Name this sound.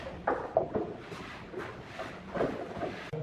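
circular saw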